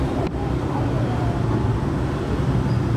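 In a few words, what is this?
motorbike traffic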